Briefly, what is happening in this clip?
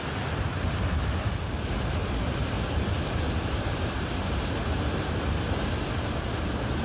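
A large volume of water rushing over a spillway into a hydroelectric plant's bypass channel: a steady, loud noise of churning white water. The water is being diverted around the plant after a machine failure.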